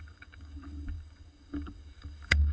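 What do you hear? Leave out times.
Mountain bike riding fast down a dirt singletrack: steady wind and trail rumble on the bike-mounted camera's microphone.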